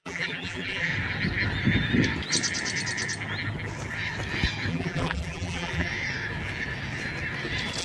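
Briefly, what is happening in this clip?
Wild birds calling steadily.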